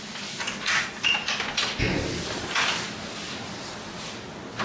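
Wooden front door being unlatched and pulled open: a run of sharp clicks and knocks from the handle and latch, with a low thud about two seconds in.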